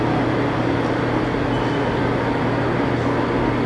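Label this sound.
lathe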